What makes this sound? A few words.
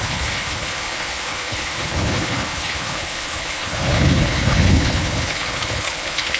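keyboard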